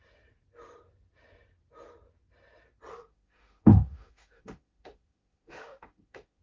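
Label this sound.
breathing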